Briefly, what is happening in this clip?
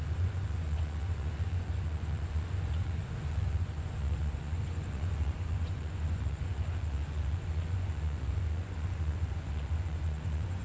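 A steady low rumble with a faint, high, steady tone above it.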